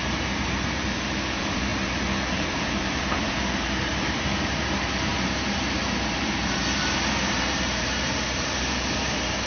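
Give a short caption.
Sawmill machinery running steadily, a dense mechanical noise with a faint hum.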